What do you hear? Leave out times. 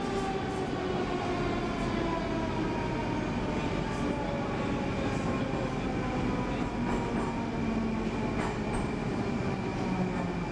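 Rusich 81-740/741 metro train heard from inside the car: the steady rumble of running through the tunnel.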